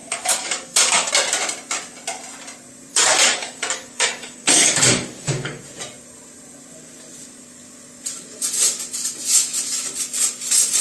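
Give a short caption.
Dishes and metal plates clinking and clattering as they are handled at a sink and set into a wire drying rack, in irregular knocks and clinks, over a faint steady hum.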